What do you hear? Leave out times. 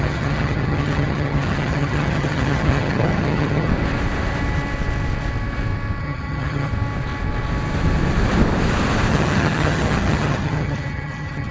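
SkySurfer RC foam glider's electric motor and pusher propeller whining at a steady pitch, picked up by a camera riding on the plane, with wind rushing over the microphone.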